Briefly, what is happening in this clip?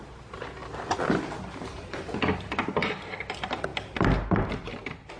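A glazed wooden door with a metal lever handle being worked: a run of clicks and knocks.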